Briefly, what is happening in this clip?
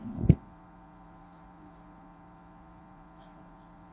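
Microphone being handled and moved on its table stand.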